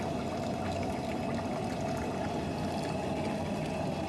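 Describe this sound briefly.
Hot wort pouring in a thin stream from a cooler mash tun's spigot into a stainless steel boil kettle, a steady splashing into the shallow liquid already in the pot.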